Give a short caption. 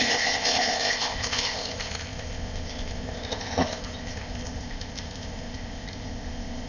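Drink poured from a plastic bottle into a glass mason jar full of ice.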